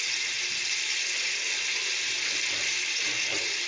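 Chopped red onion frying in oil and a little butter in a metal pot, a steady sizzle.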